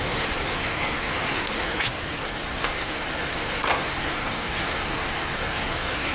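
A knife shaving curls off a wooden kindling stick, with a few short sharp clicks and knocks of wood and knife being handled, the loudest about two seconds in. A steady background hiss underlies it all.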